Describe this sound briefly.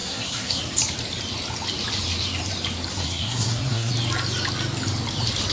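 Water trickling steadily in a small irrigation ditch.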